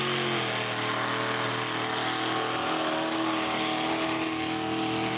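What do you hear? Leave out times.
Mud bog race truck's engine revving hard.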